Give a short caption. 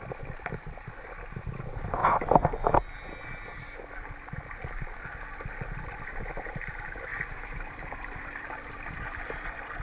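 Water sloshing and handling noise from a camera being moved through a koi pond.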